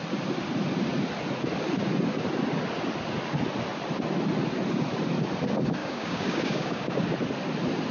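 Storm surf breaking against a sea wall: a steady rushing wash of waves, with gusts of wind buffeting the microphone in short thumps. A brief louder hiss of spray comes a little after two thirds of the way through.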